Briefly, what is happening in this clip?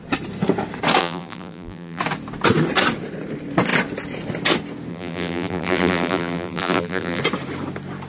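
Shovels and hoes scraping and chopping into sand and gravel, in many irregular strokes.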